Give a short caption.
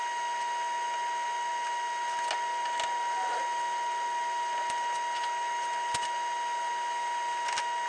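Scattered sharp clicks and knocks of metal bar clamps being set and tightened on plywood parts, over a steady high-pitched whine.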